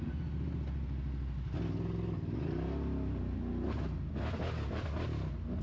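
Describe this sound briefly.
ATV engine running close by, its pitch rising and falling repeatedly as the throttle is worked. Scattered knocks and clatter run through it.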